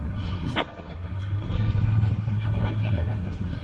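Low, steady rumble of a motor vehicle's engine running on the street close by, growing louder about a second in, with people talking in the background.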